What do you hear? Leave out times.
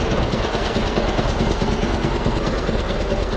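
A bulldozer's diesel engine idling steadily.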